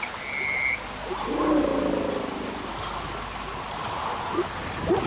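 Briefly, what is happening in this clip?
Short, irregular animal calls at a waterhole.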